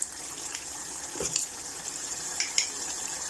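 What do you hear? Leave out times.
Spiced biryani liquid simmering and sizzling steadily in an aluminium pot.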